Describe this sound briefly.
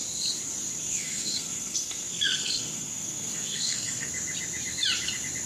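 Costa Rican rainforest ambience: a steady high-pitched insect drone.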